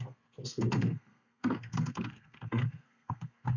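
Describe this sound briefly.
Typing on a computer keyboard: a run of about twenty separate keystrokes at an uneven pace, with short pauses between groups of keys.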